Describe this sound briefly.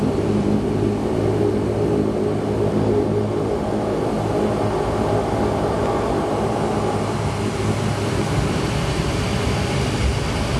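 Bombardier Dash 8 Q300 turboprop engines and propellers heard from inside the cabin, first running at low power as a rough rumble.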